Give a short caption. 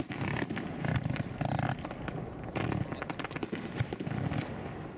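A fireworks display: aerial shells bursting one after another in an irregular, unbroken stream of deep booms and sharp bangs.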